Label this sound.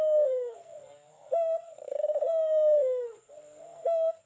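dove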